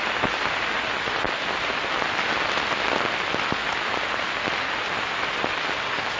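Steady hiss with scattered faint clicks and pops, one sharper about a second in: the surface noise of an old film soundtrack with nothing else on it.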